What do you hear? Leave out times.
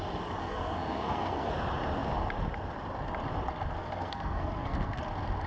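Wind buffeting a bicycle-mounted action camera's microphone over steady road and traffic rumble while riding through city streets.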